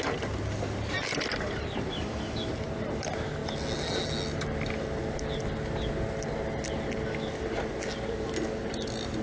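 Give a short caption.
Steady hum of a distant boat engine across the lake.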